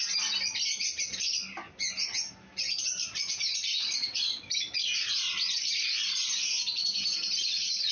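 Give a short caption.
A crowd of Alexandrine parakeet chicks calling without pause in a dense, shrill chatter, laced with many short falling squawks: the begging calls of hungry chicks at hand-feeding.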